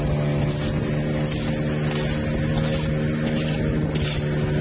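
Longboat's outboard motor running steadily at cruising speed, a constant low drone, with river water rushing and splashing against the hull in regular surges about every two-thirds of a second.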